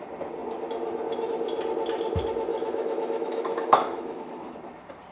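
Metal spoon stirring a small bowl of dipping sauce, with light clinks against the bowl and one sharper clink about four seconds in, over a steady hum.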